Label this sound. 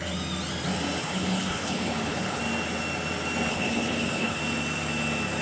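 power drill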